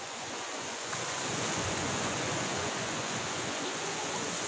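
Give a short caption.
Sea surf washing onto the shore.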